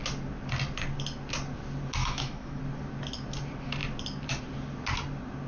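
Computer keyboard keys and mouse buttons clicking in an irregular string of about a dozen taps, the sharpest about two seconds in, over a steady low hum.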